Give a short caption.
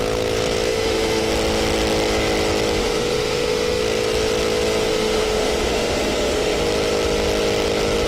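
Motorcycle engine running loud and steady at cruising speed over a steady hiss.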